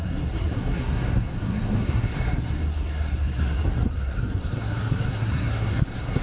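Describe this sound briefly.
Ducati Scrambler's L-twin engine running while riding, heard from the rider's own bike along with a rush of wind and road noise.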